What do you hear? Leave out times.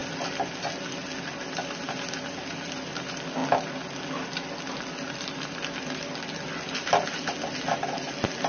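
Beaten eggs sizzling in hot oil in a nonstick frying pan while a plastic spatula scrapes and taps through them, breaking them into scrambled pieces.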